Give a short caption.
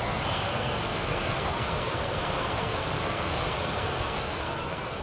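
Rushing stream water, a steady rush over rocks; the stream runs high and brown with rain.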